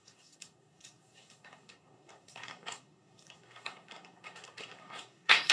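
Cockatoo's beak picking at the metal parts of a puzzle-box lock: light, scattered clicks and taps, then a louder burst of metallic rattling near the end.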